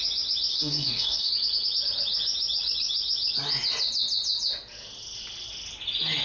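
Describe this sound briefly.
A songbird singing in long, rapid, high trills.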